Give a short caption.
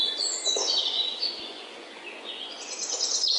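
Birds chirping and twittering in quick, overlapping calls.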